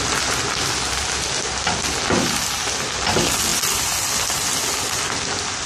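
Spoon stirring cooked bulgur pilaf in a metal pan, the grains rustling and the spoon clicking against the pan now and then, over a steady faint sizzle from the hot pan.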